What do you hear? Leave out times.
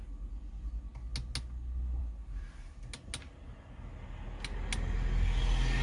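Clicks of the Audi MMI infotainment control buttons being pressed, about a dozen in all, mostly in quick pairs.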